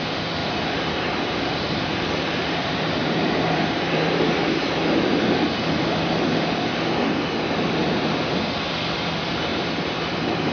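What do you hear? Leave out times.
SunJoe SPX-9009-PRO electric pressure washer running steadily, its motor and pump humming under the hiss of the water jet spraying a metal kitchen hood baffle filter.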